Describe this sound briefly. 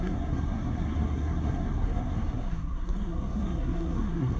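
Apollo DB-36 dirt bike engine running steadily under way, heard from the handlebars with a heavy low rush of wind.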